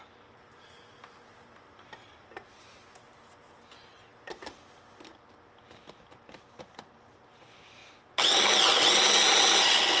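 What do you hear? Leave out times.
Breville Control Grip immersion blender's motor head running on its chopper bowl, pureeing peaches and chili peppers.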